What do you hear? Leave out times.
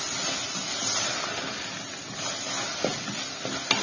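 Okra, diced onion and meat sizzling in hot oil in a stainless steel pot, stirred together with tomato paste by a wooden spatula that scrapes and knocks against the pot again and again.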